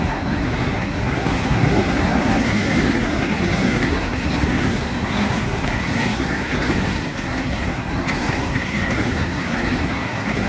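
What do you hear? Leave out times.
Intermodal freight train at about 60 mph, led by an AC44C6M with a Nathan K5LA five-chime horn.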